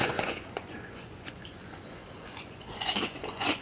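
Mostly near silence, then a few faint crunches from someone chewing kettle-cooked potato chips, about three seconds in.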